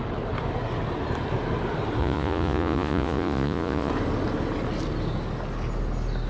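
Land Rover Defender crawling slowly off-road, its engine running steadily at low revs under a rumbling noise that swells briefly around the middle.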